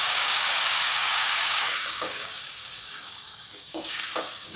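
Water poured into a hot stainless steel pan of oily potato masala, setting off a loud sizzle that dies down from about two seconds in as the water takes the heat. A wooden spatula stirs the potatoes, knocking against the pan a few times.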